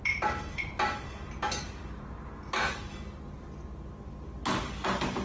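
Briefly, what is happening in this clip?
Cookware being handled: about eight separate knocks and clinks, irregularly spaced, some with a short ring.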